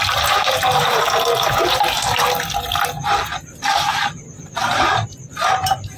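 Water poured from a steel cup into an aluminium pot of oil and ground spices, a continuous splash for about three seconds. After that come short separate sloshes as a hand mixes the liquid in the pot.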